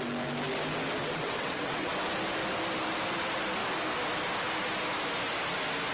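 Modified pulling tractor with several supercharged engines running at full throttle as it drags the weight-transfer sled, a loud, steady howl whose pitch wavers slightly.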